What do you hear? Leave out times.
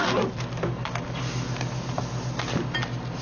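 Knife sawing through a crusty baguette.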